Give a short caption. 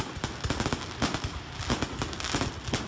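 Fireworks display: a dense, continuous barrage of bangs and crackling bursts, with no break.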